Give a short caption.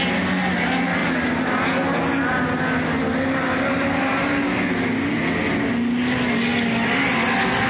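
Engine of a single winged dirt-track race car running hard around the oval, its pitch rising and falling through the straights and turns.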